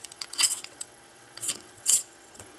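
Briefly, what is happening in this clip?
Irregular sharp metal clicks and clinks of a Colt 1911 pistol's steel slide, frame and barrel being shifted by hand while the barrel link is lined up for its retaining pin.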